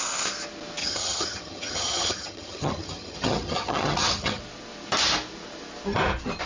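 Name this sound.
welding and scribing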